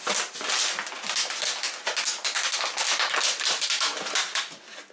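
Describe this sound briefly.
Empty plastic water bottle crinkling and clattering on a hardwood floor as a puppy plays with it, with scattered sharp knocks.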